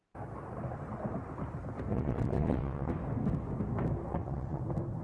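Thunderstorm sound: thunder rumbling with rain, starting abruptly under half a second in and running on, with sharp crackles through it.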